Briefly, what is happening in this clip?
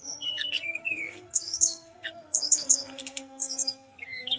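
Brown-chested jungle flycatcher singing a fast, varied run of short high chirps and trills.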